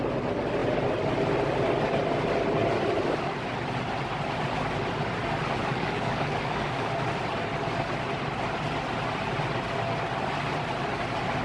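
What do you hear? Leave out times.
Audi R8 V10 Plus on a chassis dynamometer: a steady, loud rushing noise of the running dyno setup.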